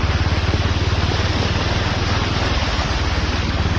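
Motorcycle engine running steadily at low speed through floodwater, its rapid even putter under a continuous rush of splashing, churning water.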